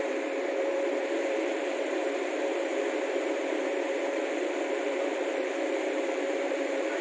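WAP-7 electric locomotive standing with its auxiliary machinery running: a steady whirring hum with one constant mid-pitched tone that does not change.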